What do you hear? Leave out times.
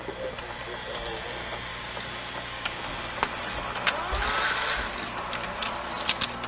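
Mechanism of a Hitachi-built RCA VPT630HF VCR unloading the tape after stop is pressed.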